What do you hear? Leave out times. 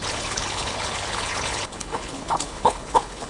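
A flock of domestic chickens clucking around food, with many quick clicks among them.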